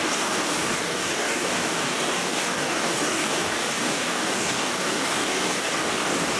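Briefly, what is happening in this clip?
Steady rain sound: an even, unbroken rushing hiss with no changes, the masking track typical of subliminal videos, under which the affirmations are meant to lie unheard.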